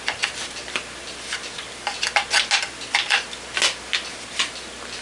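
Hands fiddling with a small card prop: a string of light, irregular clicks and taps, busier in the second half.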